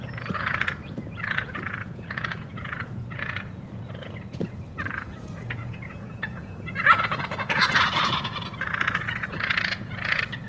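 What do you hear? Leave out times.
Eastern wild turkey toms gobbling.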